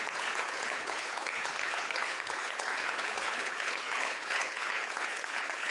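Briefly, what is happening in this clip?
Audience applauding, many hands clapping steadily.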